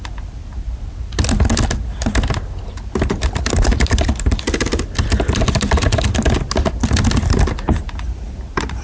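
Fast typing on a computer keyboard: a few light keystrokes at first, then a dense, rapid run of key presses from about a second in, thinning to a few separate clicks near the end.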